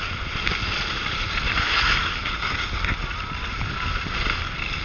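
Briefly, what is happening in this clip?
Edges sliding and carving over groomed snow, a steady scraping hiss with wind rumble on the microphone.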